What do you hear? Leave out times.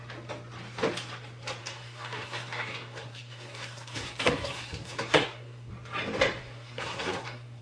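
Plastic dishes and cups clattering as they are stacked and set onto cabinet shelves: a string of irregular knocks and clinks. A steady low hum runs underneath.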